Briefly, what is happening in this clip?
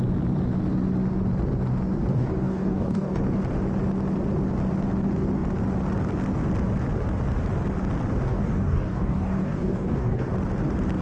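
Small motor watercraft under way at speed: its engine drones steadily under heavy wind and water rush on the microphone.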